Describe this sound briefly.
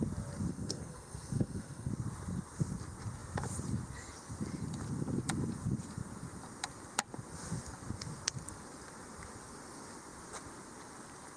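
Wind buffeting the camera microphone in irregular low gusts, with a few sharp handling clicks.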